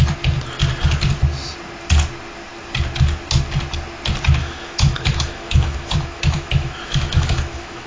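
Computer keyboard typing: an irregular run of keystrokes with a brief pause about one and a half seconds in. A faint steady hum sits underneath.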